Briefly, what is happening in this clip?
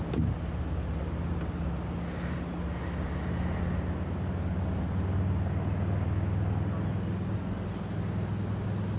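Insects trilling steadily in a fast, even pulse, over a steady low rumble. A few sharp knocks.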